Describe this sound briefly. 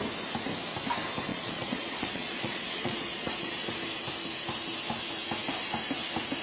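Pneumatic forging hammer striking red-hot steel in a rapid, continuous run of blows, over a steady hiss and a high whine from the forge machinery.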